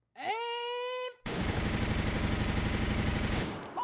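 A burst of automatic gunfire, about a dozen shots a second for a little over two seconds, stopping abruptly.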